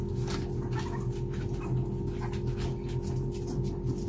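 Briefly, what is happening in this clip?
Four-week-old puppies whimpering and whining in short, wavering high cries, crying to get out to their mother.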